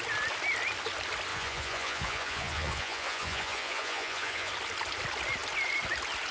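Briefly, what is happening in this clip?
Steady outdoor rushing noise of wind on the microphone and lake water, with irregular low buffeting and a few short bird chirps.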